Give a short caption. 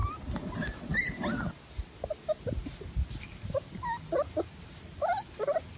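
Six-week-old Shetland Sheepdog puppies making many short, squeaky yips and whimpers as they play.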